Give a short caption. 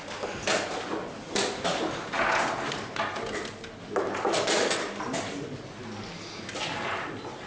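Wooden chess pieces set down, slid and knocked on the board, and the chess clock struck after each move, in a fast, irregular run of clicks and knocks during blitz play.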